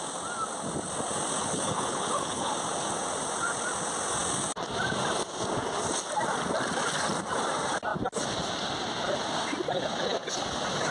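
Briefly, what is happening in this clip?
Sea surf breaking and washing up a sandy beach: a steady rushing noise, broken off sharply a few times.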